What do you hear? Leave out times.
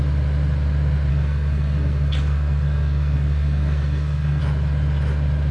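Case IH MX255 tractor's diesel engine running steadily while pulling a Great Plains 2N-2410 planting drill.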